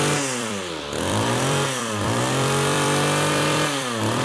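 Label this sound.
brush cutter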